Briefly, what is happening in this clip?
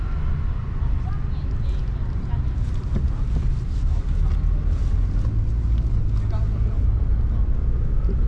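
Steady low rumble of engine and tyre noise heard from inside a moving car's cabin, with a few faint ticks and knocks.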